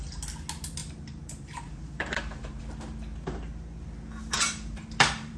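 Scattered light clicks and knocks of bar tools, a juice carton and bottles being handled and set down on a countertop, the loudest two near the end, over a faint steady hum.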